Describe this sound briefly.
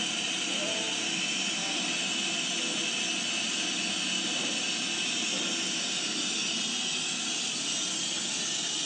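Pere Marquette 1225, a 2-8-4 Berkshire steam locomotive, standing with steam hissing steadily.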